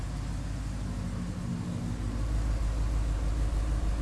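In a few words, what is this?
truck engine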